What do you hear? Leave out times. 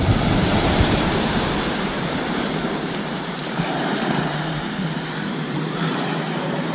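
Ocean surf washing onto the beach, with wind buffeting the microphone.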